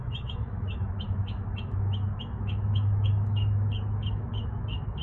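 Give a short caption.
Backyard birds chirping in quick runs of short repeated notes throughout, over a steady low rumble.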